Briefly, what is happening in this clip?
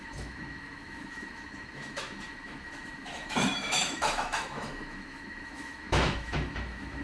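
Thermomix TM6 running steadily at 120 °C, a constant hum with a thin high tone.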